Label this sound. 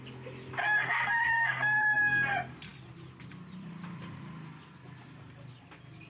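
rooster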